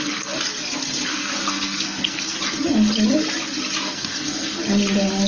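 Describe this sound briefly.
Water running steadily from a tap into a bathroom sink as a soaped face is rinsed with the hands. A few brief voice sounds come through it.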